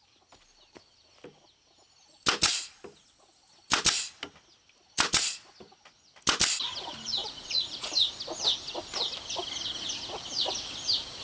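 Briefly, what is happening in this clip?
Pneumatic nail gun firing nails into bamboo poles.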